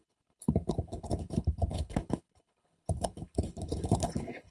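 Computer keyboard typing, faint: two quick runs of key clicks with a short pause between, as an email address and then a password are typed into a form.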